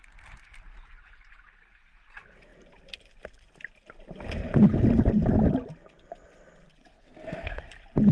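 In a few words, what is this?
water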